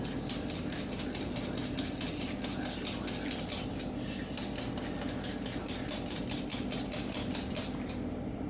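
Hand-held vegetable peeler scraping the skin off a raw potato in quick, rhythmic strokes, about five a second, with two short pauses, about three and a half and eight seconds in.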